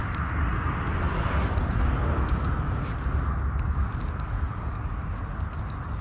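Steady low rumble and hiss of wind buffeting the microphone outdoors, with faint short high ticks scattered through it.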